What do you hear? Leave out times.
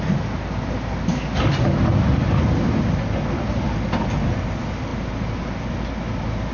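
Seibu 2000 series electric train running out of a station, heard from inside the cab: a steady rumble of motors and wheels on the rails.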